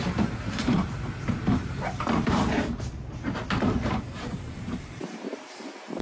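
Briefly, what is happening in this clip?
Plastic drawer unit knocking and scraping against a wooden desk cabinet as it is pushed into place: a run of irregular knocks and clatters.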